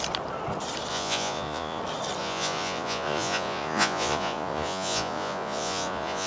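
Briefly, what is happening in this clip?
Tip of a Molotow Speedflow paint marker scratching across rough granite as a tag is written, with a few sharp clicks over a steady background hiss.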